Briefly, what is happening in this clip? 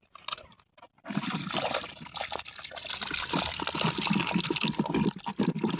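Hands digging and scooping in wet mud and muddy water at a catfish hole.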